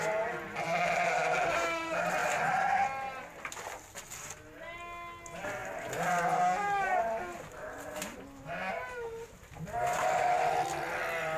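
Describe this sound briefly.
Several penned sheep bleating again and again, their calls overlapping, each call with a trembling, wavering pitch.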